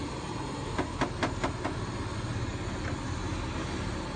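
A hammer striking something in a shallow metal tray: five quick blows about four a second, around a second in. Under them runs a steady low rumble of street traffic.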